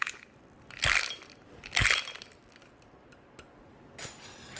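Two sharp knocks about a second apart on a metal cocktail shaker fitted over a glass, holding ice and a freshly shaken drink, once the shaking has stopped, then a faint shifting of ice near the end.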